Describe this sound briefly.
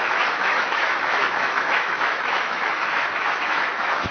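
Audience applauding.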